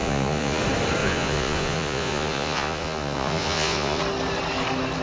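Sea surf washing onto the beach, with wind on the microphone; the wash grows brighter for a moment around the middle. Under it run steady low droning tones.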